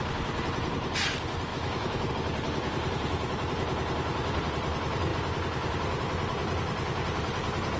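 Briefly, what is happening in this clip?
Diesel engine of a concrete mixer running steadily.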